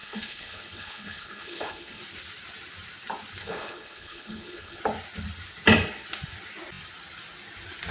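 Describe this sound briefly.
Chopped onion, green chilli and beans frying in a non-stick kadai with a faint, steady sizzle. A wooden spatula stirs them, with irregular light taps and scrapes against the pan, a few of them louder.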